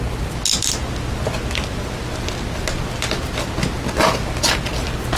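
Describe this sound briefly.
Small items being handled and slid into fabric pockets.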